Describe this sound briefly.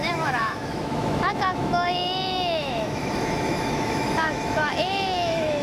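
E6 series Komachi Shinkansen train moving slowly along the platform with a steady hum.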